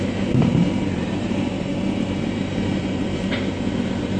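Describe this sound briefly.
Steady machine hum.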